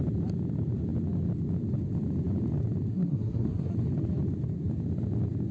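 Loud, steady low roar of an airliner's engines and rushing air, heard inside the passenger cabin during the climb after takeoff.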